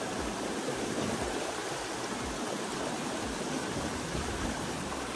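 Steady rush of a shallow stream spilling over rocks in a small waterfall, with a few low bumps on the microphone.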